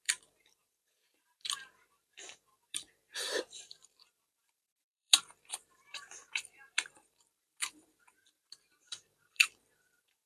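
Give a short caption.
Close-up eating sounds of a man eating rice and curry by hand: short, sharp, wet mouth smacks and clicks from chewing, scattered irregularly.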